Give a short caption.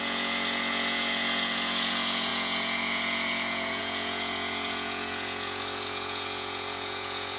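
Small petrol engine of a backpack power sprayer running steadily at a constant speed while spraying.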